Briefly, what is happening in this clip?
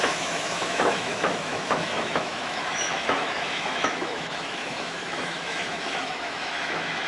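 LNER A4 Pacific steam locomotive and its coaches moving slowly past.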